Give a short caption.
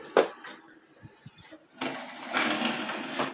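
Handling noise: two stretches of scraping and rubbing with a few sharp clicks in between, as the DVD player and camera are moved around on the desk to show the back panel.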